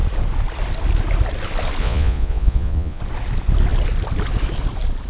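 Strong wind buffeting the microphone as a low, gusting rumble, with a hiss of wind and faint water splashes around a kayak being paddled.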